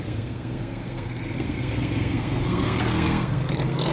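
A motor vehicle's engine running close by, a steady low hum that grows louder about three seconds in, with a few short knocks near the end.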